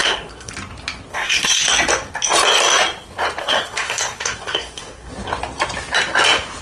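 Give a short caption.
Trixie Flip & Fun plastic dog puzzle toy clattering and scraping on a tile floor as a Staffordshire bull terrier puppy noses and paws at its cups and covers: irregular spells of clicking and rattling with short pauses between.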